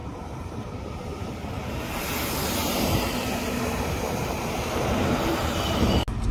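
Highway traffic: a truck's engine and tyre noise grow louder as it approaches and passes below, over a steady wash of road noise. The sound cuts off abruptly about six seconds in.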